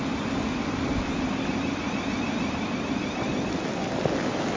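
Thameslink Class 700 electric multiple unit at the station, giving a steady electrical hum with a higher whine that fades out about three seconds in, over a hiss of background noise.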